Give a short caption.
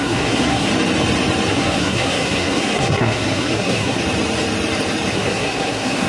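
Metal lathe running with a truck flywheel spinning in its chuck during resurfacing, a steady mechanical whir.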